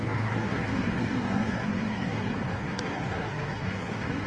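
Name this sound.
4WD engine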